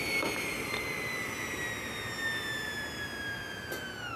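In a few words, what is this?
table saw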